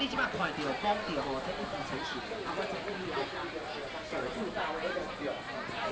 traditional market, traffic sound, vendors peddling, Binaural recordings, Sony PCM D100+ Soundman OKM II